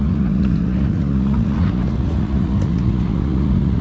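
ATV engine idling steadily at an even pitch.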